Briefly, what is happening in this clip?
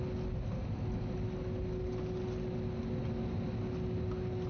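Airbus A320neo's engines heard from a cabin window seat over the wing as the jet taxis.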